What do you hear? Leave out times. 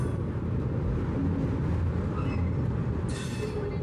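Train rolling past on the rails: a steady rumble of wheels on track, broken by a few brief high wheel squeals and clanks.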